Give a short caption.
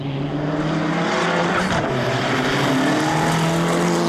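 Hillclimb race car engine revving hard through the gears.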